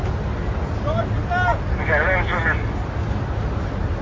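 Steady low rumble from the boats' engines, with brief voices calling out about a second in and again around two seconds in.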